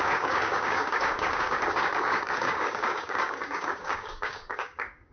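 Audience applauding: dense clapping that dies away about five seconds in.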